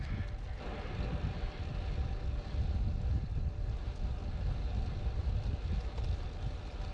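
Wind rumbling on the microphone of a road bike climbing into a headwind: a steady low noise.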